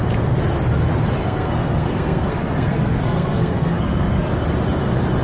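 Steady low outdoor background rumble with a faint thin high whine running through it.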